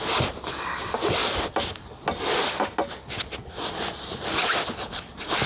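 Fabric being handled and twisted on a table: soft, uneven rustling broken by scattered small clicks and taps.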